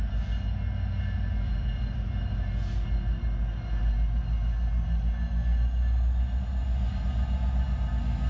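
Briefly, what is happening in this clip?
CN diesel freight locomotives passing up close: a deep steady engine rumble with a high steady whine above it, and sharp clacks of steel wheels on the rails.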